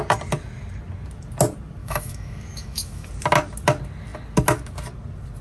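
Plastic thread spool pins being pushed into the plastic thread-stand tray of a Ricoma EM-1010 embroidery machine: scattered sharp clicks and taps in small clusters, the loudest about one and a half seconds in.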